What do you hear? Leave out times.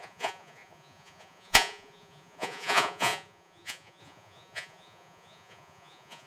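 Hand pop-rivet gun setting rivets into a sheet-metal toolbox lid: sharp snaps and clicks at irregular intervals as the handles are squeezed and the rivet mandrels break.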